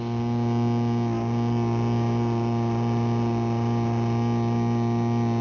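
Great Planes Avistar's 30cc two-stroke gas engine running at high throttle, a steady unchanging drone heard close up from on board the model plane in its climb-out.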